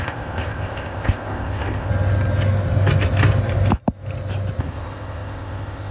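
Steady low machinery hum with scattered sharp clicks and taps of a screwdriver working the terminal screws of a 3-pole contactor. The sound breaks off for an instant about four seconds in.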